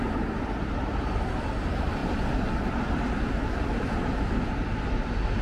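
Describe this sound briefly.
Road traffic at a city junction: a steady rumble of engines and tyres, with several vehicles swelling louder as they pass close by.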